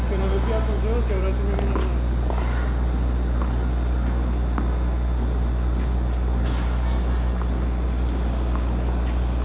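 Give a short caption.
Steady low hum of court ambience.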